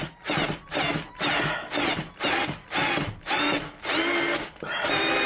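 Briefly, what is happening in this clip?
Cordless drill-driver, a counterfeit Bosch GSR 18-2-LI Plus, working a lag screw in wood.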